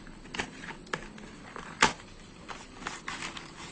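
Small cardboard box of an LED lamp being handled and opened by hand: soft rustling and scraping with scattered small clicks, and one sharp tap about two seconds in.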